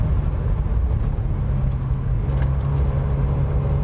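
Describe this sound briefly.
Mk1 Mazda MX-5's four-cylinder engine working hard on track. Its pitch climbs steadily and steps or dips several times as the gears change, over a steady rush of road and wind noise.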